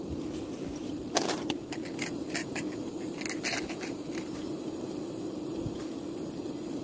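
Steady roar of a remote-canister gas camping stove burning under a steaming pan. A run of sharp clicks and clinks comes between about one and three and a half seconds in, and another single click near the end.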